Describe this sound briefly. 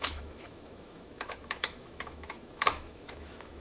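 Sharp, irregular clicks from a dirt bike's front brake lever adjuster being turned with a hand tool, clicking through its detent positions to set the lever's reach.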